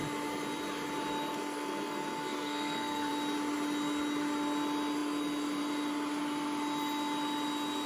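Ecovacs Deebot T8 Power robot vacuum running on its edge-cleaning pass along the wall: a steady fan whir with a constant hum.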